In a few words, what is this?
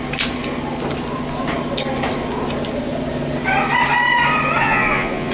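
rooster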